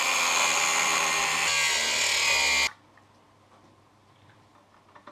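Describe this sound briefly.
Cordless angle grinder cutting into metal.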